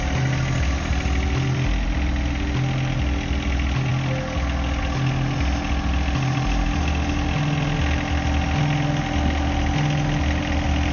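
John Deere 1025R subcompact tractor's three-cylinder diesel engine running steadily.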